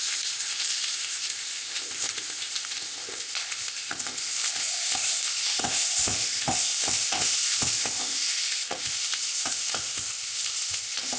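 Chopped onions and green chillies sizzling in oil in a non-stick kadai, stirred with a wooden spatula: a steady high sizzle, with quick scraping strokes of the spatula from about four and a half seconds in and two sharp knocks.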